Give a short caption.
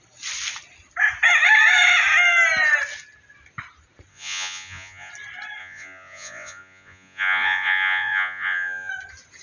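Roosters crowing repeatedly, about five long crows.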